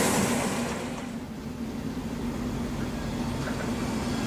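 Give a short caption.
MaK 450C diesel shunting locomotive running with a steady low engine drone as it hauls a passenger coach past.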